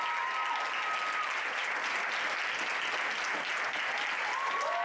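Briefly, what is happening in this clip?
Theatre audience applauding steadily at the close of a performance.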